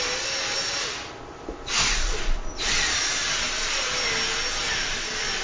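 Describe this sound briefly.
Cordless drill spinning a foam buffing pad loaded with rubbing compound against a plastic headlight lens: a steady motor whine that wavers in pitch, over the hiss of the pad on the lens.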